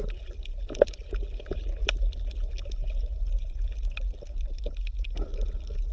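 Bubbling water ambience: a steady low rumble with irregular small bubble pops and gurgles.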